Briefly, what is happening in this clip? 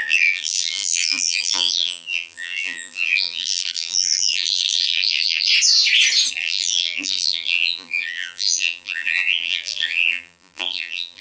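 A caged songbird singing long, fast warbling phrases with rapid trills, in four bouts separated by short pauses.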